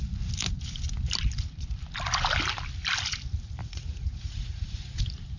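Hands sloshing and groping through shallow muddy water in irregular wet bursts, with a few sharp small splashes.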